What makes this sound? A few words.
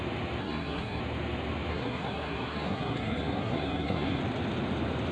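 diesel locomotive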